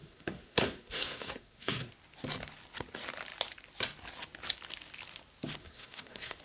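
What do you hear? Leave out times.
Hands kneading, stretching and poking a thick slime with foam balls mixed in: wet squishing with many sharp clicks and pops in quick, irregular runs.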